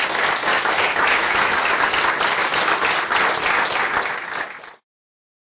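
Audience applauding: many hands clapping in a dense patter that cuts off abruptly about five seconds in.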